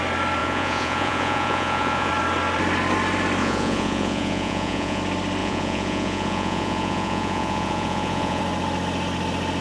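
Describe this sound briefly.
Large truck engine running at low speed, its note shifting a few times.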